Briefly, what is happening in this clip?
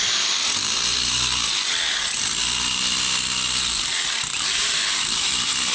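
Handheld corded power tool running almost without a break as it is worked into the stone and rubble of a house foundation, its low pitch dipping and recovering under load.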